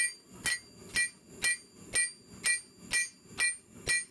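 Rounding hammer striking red-hot plow steel on an anvil in an even rhythm, about two blows a second, each with a short metallic ring. The steel is being drawn out thinner toward knife-blade thickness.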